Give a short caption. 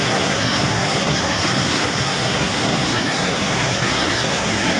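Waterfall and river in flood after heavy rain, muddy floodwater pouring down and rushing in a loud, steady, unbroken noise.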